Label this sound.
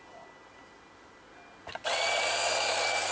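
coffee grinder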